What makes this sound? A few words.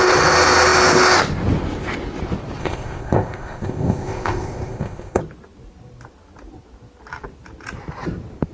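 cordless drill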